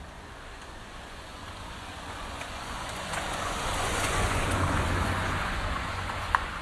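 A motor vehicle driving past on a city street: engine rumble and tyre noise swell over a few seconds, are loudest about five seconds in, then fade away.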